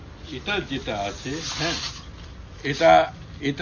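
Low talking voices, with a brief hissing rustle of saree cloth being spread out about halfway through.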